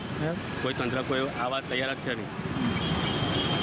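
Road traffic going by: motor vehicles passing, a steady noisy background that is heard on its own for the last second and a half after a man's voice stops.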